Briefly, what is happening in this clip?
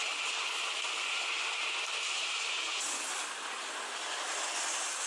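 Steady city street noise, a hiss of traffic with a few faint clicks.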